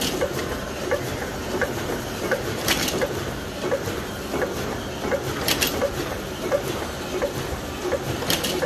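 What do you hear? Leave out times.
Shiki 30 MDFU roll-to-roll label printing machine running, with a steady rapid ticking from its mechanism.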